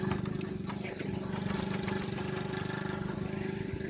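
Engine running steadily with an even low drone and rapid firing pulses.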